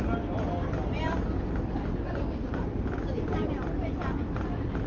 Wang Burapha Phirom, Phra Nakhon, Bangkok, Thailand - drone log 09/03/2013
Chao Phraya Express Boat
(zoom h2, build in mic)